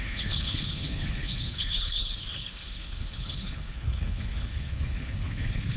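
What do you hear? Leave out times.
Electric go-kart's tyres squealing again and again through corners on a smooth concrete floor, over the steady low rumble of the kart running.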